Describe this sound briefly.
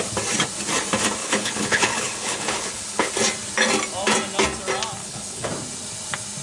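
Steel fire rake scraping and knocking against the grates and coals of a small coal-fired steam locomotive's firebox, a busy irregular run of scrapes and clinks over a steady hiss of steam.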